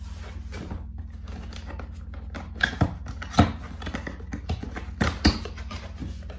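Cardboard box being opened by hand: flaps pulled back and the carton handled, with a run of sharp scrapes and taps about three seconds in and again a little past five seconds.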